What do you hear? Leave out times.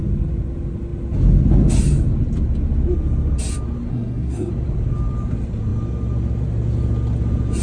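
Garbage truck's engine running, with several short hisses of air from the air brakes.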